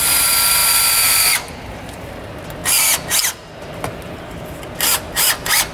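Milwaukee M18 cordless drill driving self-tapping screws into steel: a steady motor whine for nearly two seconds that stops abruptly, then several short bursts of the drill.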